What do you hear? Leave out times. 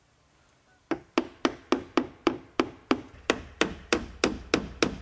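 A hammer driving nails into wooden boards.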